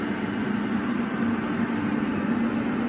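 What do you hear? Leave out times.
KAESER SK27T screw air compressor running steadily: an even machine drone with a strong low hum.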